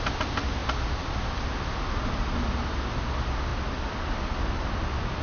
poplar woods, Drava river, Slovenia - creaks, winds, distant traffic hum
Maribor, Slovenia, 20 August, ~20:00